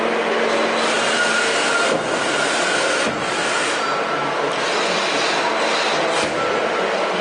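Daewoo Puma 250 LMB CNC lathe running: a steady mechanical whirring, with a low hum that drops out about one and a half seconds in and a few brief knocks.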